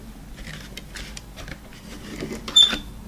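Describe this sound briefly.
Hands handling a clear plastic CD jewel case and its discs: light rubbing and tapping broken by several sharp plastic clicks.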